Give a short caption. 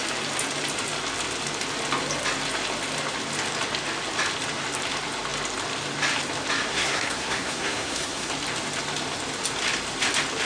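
Drumstick-leaf rice-flour rotti deep-frying in hot oil in a kadai.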